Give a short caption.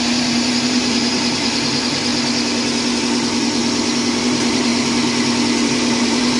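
Passi PLM-003 electric cylinder lawn mower running as it is pushed through grass, its motor giving a steady, unchanging hum with a hiss above it while the reel cuts.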